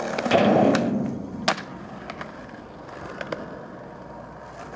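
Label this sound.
skateboard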